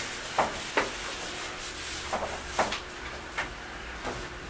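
Whiteboard eraser wiping marker drawings off a whiteboard: about seven brief, faint rubbing strokes.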